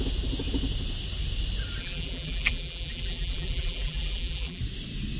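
Steady high-pitched insect chorus from the bushland, over a low rumble, with one sharp click about two and a half seconds in.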